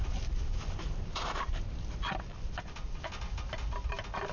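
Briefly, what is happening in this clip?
A long-handled digging tool jabbing and scraping into dirt and dry grass in a series of uneven crunching strokes, with wind rumbling on the microphone.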